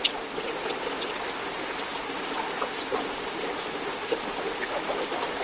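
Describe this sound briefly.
Steady rush of flowing stream water, with a few brief sharp clicks scattered through.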